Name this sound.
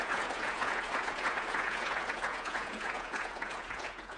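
applause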